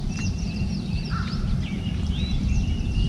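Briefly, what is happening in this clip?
Birds singing.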